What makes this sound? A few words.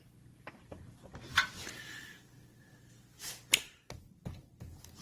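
hammer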